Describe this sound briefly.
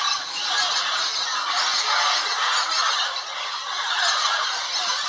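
A large flock of parrots calling together: a dense, unbroken din of overlapping squawks and screeches.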